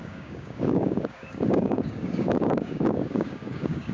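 Wind buffeting the microphone in irregular, loud gusts, with a brief lull a little over a second in.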